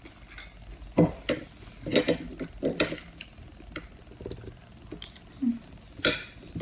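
Spoon and fork clinking and scraping on a plate during eating, with chewing in between. A sharp clink about a second in is the loudest, with several more later.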